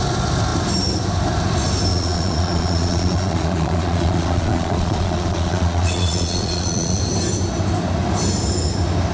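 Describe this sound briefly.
Loaded coal hopper cars of a long freight train rolling past, a steady rumble of steel wheels on rail. High-pitched wheel squeal comes and goes several times over it.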